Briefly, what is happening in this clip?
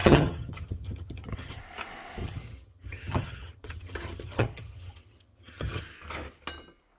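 Cordless 18 V drill/driver running in short bursts to unscrew the muffler bolts of a Husqvarna 61 chainsaw.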